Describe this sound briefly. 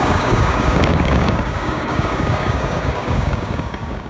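The Rolls-Royce B6 4.2-litre straight-six engine of a 1953 Daimler Ferret armoured car driving on the road, its pitch climbing several times as it accelerates.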